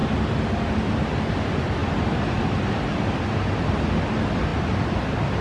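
Thunderstorm wind: a steady rushing noise, heaviest in the low end, buffeting the microphone.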